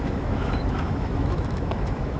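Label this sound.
engine rumble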